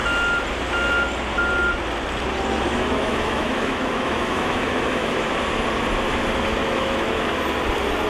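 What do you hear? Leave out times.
Bulldozer's diesel engine running.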